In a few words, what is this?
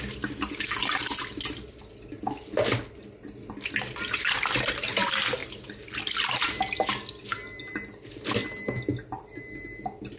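water tap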